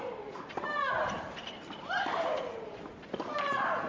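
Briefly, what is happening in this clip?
Tennis rally on clay: a run of racket strikes on the ball, each with a player's short, high-pitched shriek that falls in pitch.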